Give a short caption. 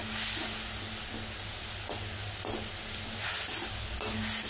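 Masala of onion, tomato and spices frying in a metal karai sizzles loudly as a little water hits the hot oil.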